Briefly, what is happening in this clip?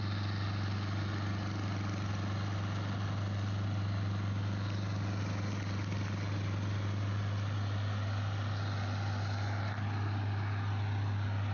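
Fiatagri Laverda 3700 combine harvester running steadily while cutting wheat: a loud, constant low engine drone over dense mechanical noise.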